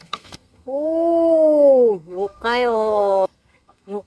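Two long, drawn-out vocal cries. The first lasts over a second, its pitch rising a little and then falling away. The second is shorter and comes about half a second after the first ends.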